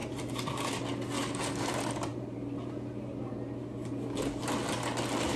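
Tissue paper rustling and crinkling as it is handled and pulled out of a shoebox, in two spells of a couple of seconds each.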